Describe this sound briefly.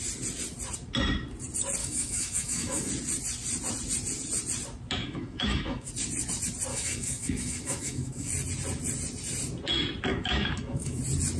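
Toothbrush bristles scrubbing a small wet rock.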